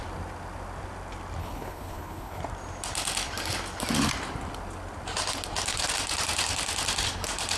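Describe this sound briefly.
Airsoft electric guns firing bursts on full auto, each burst a fast run of sharp clicking shots.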